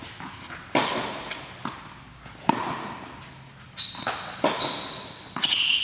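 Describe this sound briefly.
Tennis rally on an indoor hard court.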